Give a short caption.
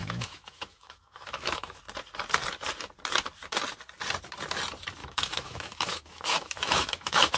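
Sheets of paper being handled close up: rustling, crinkling and tearing in a dense run of short, scratchy strokes.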